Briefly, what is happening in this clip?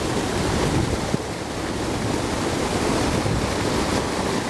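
Creek waterfall pouring into a churning plunge pool: a loud, steady rush of water.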